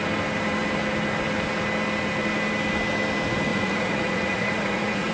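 A steady droning hum with an even hiss, unchanging throughout.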